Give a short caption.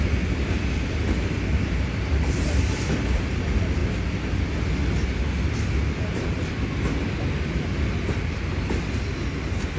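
ED4M electric multiple unit approaching along the station tracks: a steady low rumble.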